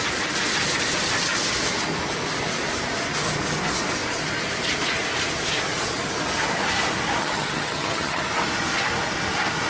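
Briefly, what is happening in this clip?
High-velocity pet dryer blowing a steady rush of air through its hose nozzle, the sound changing slightly as the nozzle is worked through a dog's wet coat.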